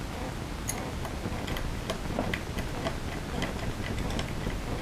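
Screwdriver driving the small screws back into a Kaba Simplex 1000 mechanical pushbutton lock. It makes a faint string of light, irregular metal clicks, a few a second.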